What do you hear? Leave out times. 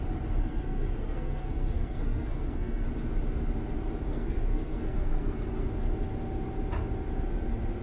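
Onboard running sound of a JR Hokkaido KiHa 183 series diesel railcar: its DML30HSI V12 diesel engine is under power with a steady drone over the wheel and rail noise.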